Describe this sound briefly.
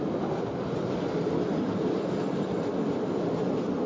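A freight train of open coal wagons rolling past, a steady loud rumble of steel wheels on the rails.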